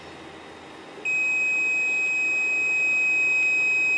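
Fujikura FSM-60S fusion splicer sounding one long, steady, high-pitched beep that starts about a second in. The beep signals that its heat-shrink oven has finished heating the splice protection sleeve.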